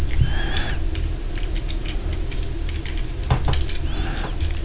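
A few scattered small clicks and taps of a plastic Transformers action figure's parts being handled and moved into place, over a steady low hum.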